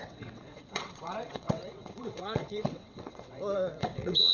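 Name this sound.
whistle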